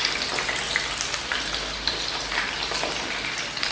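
Batter-coated boneless chicken pieces deep-frying in hot oil: a steady sizzle full of small crackling pops.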